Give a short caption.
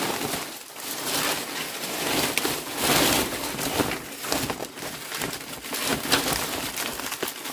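Crinkling and rustling of something dry being handled.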